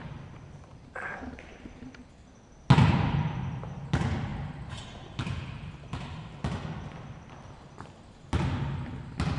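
Volleyballs being hit and striking the hardwood gym floor: about a dozen sharp smacks at uneven intervals, each echoing in a large gymnasium, the loudest about two and a half seconds in.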